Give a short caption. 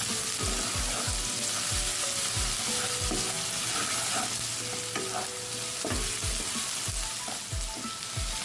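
Chopped onion sizzling steadily in a few spoonfuls of hot oil in a nonstick pan, stirred now and then with a slotted wooden spatula. This is the first stage of frying the onion until it turns translucent.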